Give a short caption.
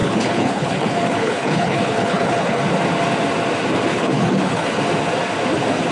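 Iyotetsu ex-Keio Inokashira Line 3000 series electric train running along the track, heard from inside the cab, with steady running noise.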